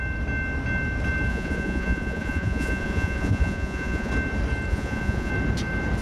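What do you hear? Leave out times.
Diesel locomotive air horn sounding the grade-crossing signal of long, long, short, long.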